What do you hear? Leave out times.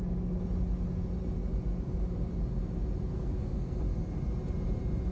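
Boeing 717's rear-mounted Rolls-Royce BR715 turbofan engines running steadily, heard from inside the cabin as the jet rolls slowly after landing. A constant hum with a low drone and a fainter higher tone.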